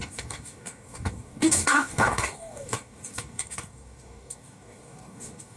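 Soccer ball kicked and hitting hard surfaces: a dull thud at the start, then two sharp hits about half a second apart less than two seconds in, followed by a brief vocal sound and a few faint scuffs and taps.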